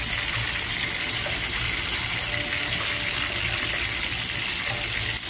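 Hot oil sizzling steadily in a frying pan around fried milkfish (bangus) steaks, with a few light clinks as tongs lift the pieces out onto a plate.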